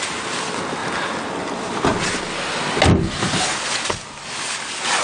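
A Lada Granta's rear car door shutting with one sharp thud about three seconds in, with softer knocks and rustling of someone moving on the back seat around it.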